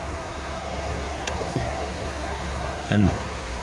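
Steady fan-like hum and hiss of powered-up cockpit equipment, with a faint click about one and a half seconds in.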